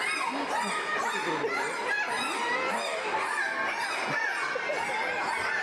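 Two bottlenose dolphins calling on cue with their heads raised out of the water: a dense, continuous stream of rising and falling whistles and squawks, mixed with rapid buzzy clicking.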